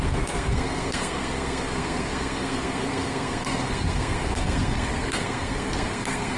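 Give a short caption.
Metal spoon stirring teasel gourd slices through thick batter in a stainless steel bowl, the spoon clinking lightly against the bowl about a dozen times at irregular intervals. A steady fan-like hiss runs underneath.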